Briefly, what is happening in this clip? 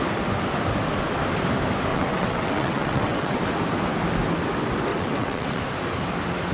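Mountain stream water rushing over rocks: a steady, even sound of flowing water.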